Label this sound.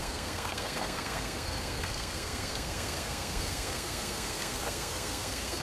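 cricket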